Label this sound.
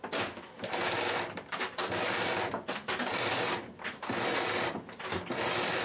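cord reel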